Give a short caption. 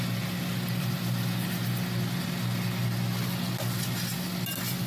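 Lamb kidney pieces sizzling in a stainless steel frying pan.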